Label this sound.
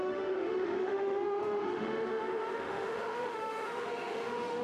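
race car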